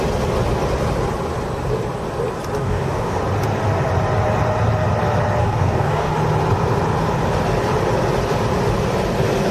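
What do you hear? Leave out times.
Audi A5's engine heard from inside the cabin, running at high revs under hard acceleration, with steady road and wind noise.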